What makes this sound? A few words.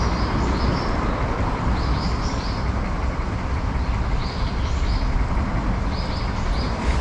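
bird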